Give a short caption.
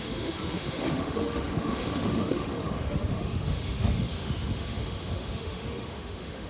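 Vintage Remodelado tram on Lisbon's 28E line running along its street rails, heard from inside the car at an open window: a dense rumble and clatter of wheels and car body.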